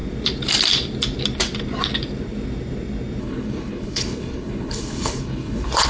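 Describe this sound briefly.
Small clicks and taps of plastic nail-swatch sticks and polish bottles being handled.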